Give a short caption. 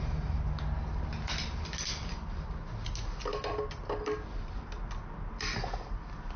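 Steel parts clinking and scraping as a plate and nuts are fitted onto threaded rods clamped in a bench vise and a wrench works a nut.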